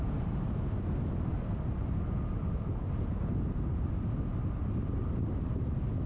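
Steady rumble of a car driving along a city road, tyre and engine noise with some wind noise on the microphone.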